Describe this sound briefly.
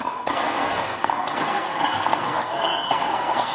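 Racquetball rally in a doubles game.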